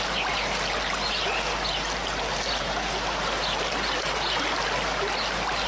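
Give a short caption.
Steady trickling and running water, with faint short chirps recurring over it.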